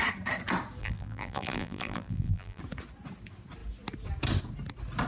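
Irregular knocks, rubs and clatter from a handheld camera being swung about and jostled, with a louder knock about four and a half seconds in.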